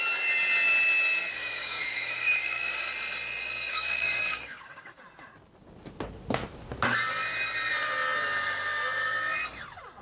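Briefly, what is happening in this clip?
Handheld circular saw cutting along a long sheet panel, its motor whining steadily under load.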